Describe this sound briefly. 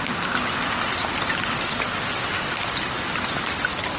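Light rain falling on the standing water of a ditch and flooded rice paddy: a soft even hiss with scattered small drop splashes, and a thin high tone coming and going in the background.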